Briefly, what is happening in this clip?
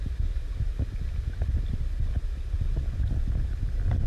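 Wind buffeting the camera's microphone.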